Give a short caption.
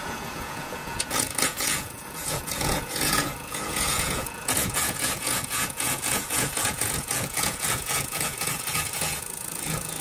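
Hand-held turning gouge cutting into a wooden baluster blank spinning on a wood lathe: a continuous, rapid chattering rasp as the wood is roughed down and shavings fly.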